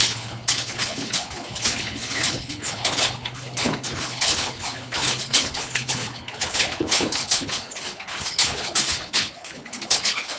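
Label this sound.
loom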